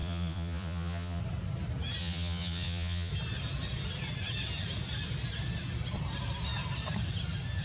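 Animal calls: from about one and a half seconds in, a quick run of short, high-pitched chirping squeals, over a steady low rumble.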